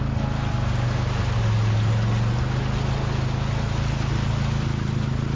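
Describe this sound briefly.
ATV engine running steadily as the machine fords a fast river, its wheels churning through the current and throwing up splashing water.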